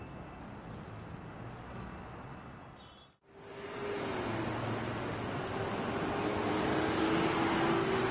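Street traffic noise: vehicles running past. It drops out abruptly about a third of the way in, then returns louder with a steady engine hum that swells and eases off as a vehicle passes.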